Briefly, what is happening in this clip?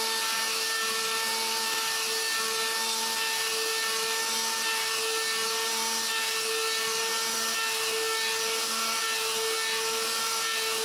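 CNC router spindle running with a steady high-pitched whine while its small end mill bores holes into an oak board, over a constant hiss of cutting.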